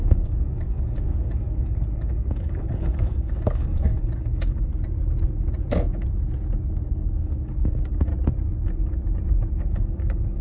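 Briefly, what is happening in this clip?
Road noise heard inside a car's cabin while driving at low speed: a steady low rumble of engine and tyres with a faint constant hum.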